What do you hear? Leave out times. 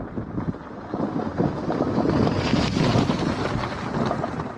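Two loaded gravel bikes rolling past over a rough stony track.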